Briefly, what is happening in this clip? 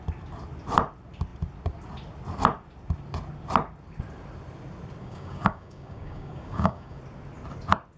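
Large kitchen knife slicing carrot on a wooden cutting board.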